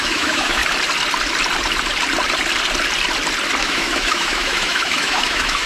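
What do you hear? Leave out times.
Steady trickle and rush of creek water running through and over a beaver dam of sticks.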